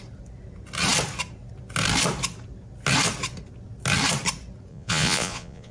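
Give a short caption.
Chef's knife slicing a leek into rounds on a wooden cutting board.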